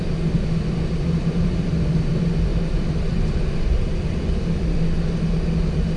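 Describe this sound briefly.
Steady flight-deck noise of a Boeing 737-800 taxiing, its CFM56 engines at idle: a continuous low rumble under an even rush, with a steady low hum that dips briefly now and then.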